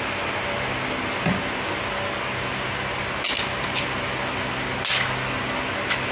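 A few sharp clicks and taps from handling a smartphone and its peeled-off plastic screen film on a wooden table: a duller tap about one and a half seconds in, a quick double click near the middle and a louder click about five seconds in. A low steady hum runs underneath.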